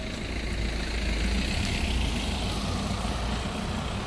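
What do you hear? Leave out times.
A motor vehicle on a wet brick street.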